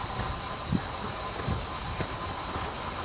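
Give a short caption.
A loud, steady chorus of cicadas, a dense high buzz that does not let up. A few faint clicks are scattered through it.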